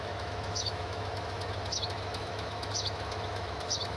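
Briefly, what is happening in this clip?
Diesel locomotive idling with a steady low drone and hum.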